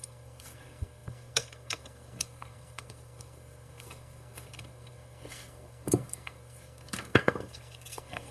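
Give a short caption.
Irregular clicks and taps of small screws being backed out of a Wi-Fi booster's circuit board with a screwdriver and set down on the workbench, along with the plastic housing being handled. A faint steady hum runs underneath.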